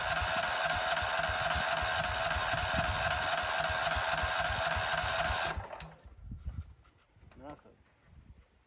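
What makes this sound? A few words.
engine starter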